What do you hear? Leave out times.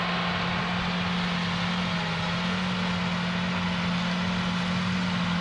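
John Deere 8245R tractor's six-cylinder diesel engine running steadily under load while pulling a Case IH chisel plow.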